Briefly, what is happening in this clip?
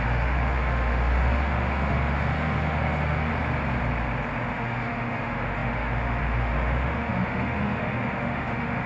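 Large diesel farm tractors running steadily, a deep engine rumble under a dense mechanical hiss.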